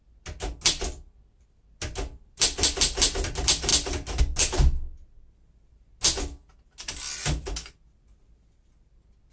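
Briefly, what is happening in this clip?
1940 Royal Signet manual typewriter being typed on.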